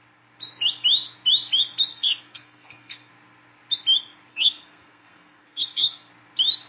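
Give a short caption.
Female brown-throated sunbird calling: short, sharp chirps that sweep quickly downward, given singly and in quick bursts.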